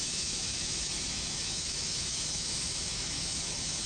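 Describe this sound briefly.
Air brakes on a stopped freight train of boxcars venting.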